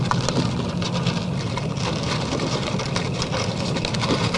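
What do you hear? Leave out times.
Whitetail deer eating feed from a tub feeder: irregular small crunches and clicks of muzzles and feed in the tub.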